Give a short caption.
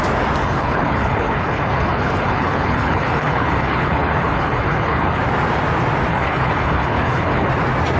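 Pickup truck engine running steadily close by, with a low hum under an even noise.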